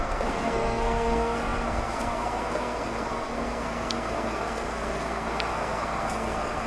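Self-propelled boat mover running as it drives slowly carrying a trawler in its frame: a steady engine drone over a low rumble, with a steady hum that sets in about half a second in.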